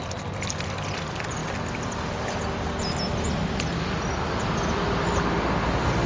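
Water splashing and sloshing as carp fingerlings are scooped from a seine net and poured into a water-filled cooler, over a low engine hum that grows louder toward the end. A few short, high bird chirps come through in the middle.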